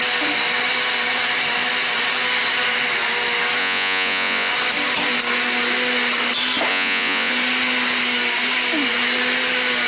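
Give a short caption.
Countertop blender motor running steadily, liquefying a jar of chopped vegetables and water into juice.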